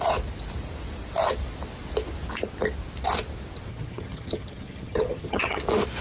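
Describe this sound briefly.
Close-miked mouth sounds of biting into and chewing slippery aloe vera gel.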